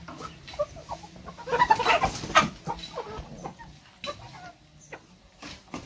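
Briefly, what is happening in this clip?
Domestic chickens clucking.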